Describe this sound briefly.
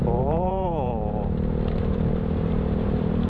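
Yamaha Mio Sporty scooter's small single-cylinder four-stroke engine running as it is ridden, heard from the rider's seat with wind and road noise.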